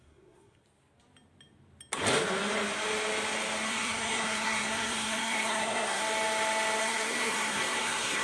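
Countertop electric blender switching on about two seconds in, spinning up quickly and then running steadily as it blends milk and cut mango into a shake. Its motor begins to wind down right at the end.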